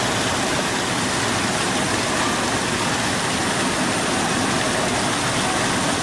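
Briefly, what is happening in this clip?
Steady rushing and splashing of water from a small indoor waterfall.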